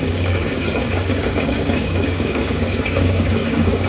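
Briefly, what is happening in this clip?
Bathtub tap running steadily, pouring water into foamy bathwater.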